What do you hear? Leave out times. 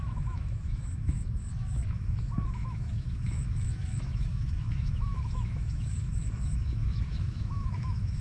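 Small animal calls repeating at an even pace over a low wind rumble on the microphone.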